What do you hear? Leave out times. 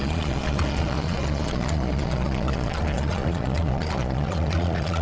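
A battery-powered 16mm-scale model train rolling along garden-railway track: a low rumble of wheels with many small clicks over the rail joints. It grows louder as the carriages pass close by.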